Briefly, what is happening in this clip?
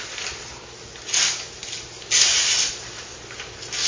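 A freshly sharpened butterfly knife slicing through a magazine page to test its edge.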